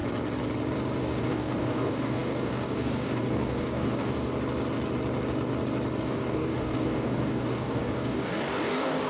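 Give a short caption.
Two door-slammer drag cars sitting at the starting line with their engines running.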